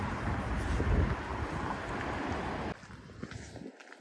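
Gusty wind rumbling and buffeting on the microphone. It cuts off abruptly about three seconds in, leaving a much quieter background.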